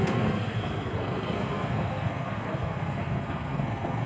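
Busy street ambience: a motor vehicle engine running close by, with voices mixed in.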